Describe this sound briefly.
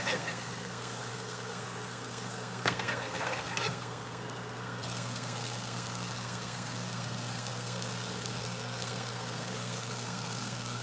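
Snow peas sizzling steadily in butter in a frying pan. A few short, louder bursts come from the peas being moved about in the pan.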